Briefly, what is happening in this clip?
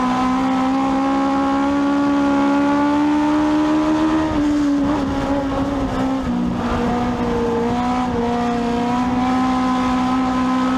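Legends race car's Yamaha four-cylinder motorcycle engine, heard from inside the cockpit: running low and steady.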